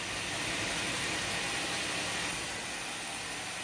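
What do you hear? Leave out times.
Large sawmill band saw running steadily and cutting lengthwise through a long timber board. The tone shifts a few times as the cut goes on.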